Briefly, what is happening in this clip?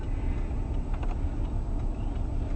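Steady low rumble of a car heard from inside its cabin through the dashcam microphone, with no sudden sounds.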